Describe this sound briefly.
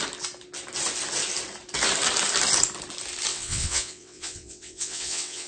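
Plastic packaging rustling and crinkling in bursts as items are handled and unwrapped.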